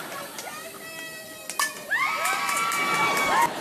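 Phone-recorded sound of a softball game: a sharp knock a little under two seconds in, then several high voices of spectators and players yelling and cheering in long, drawn-out calls.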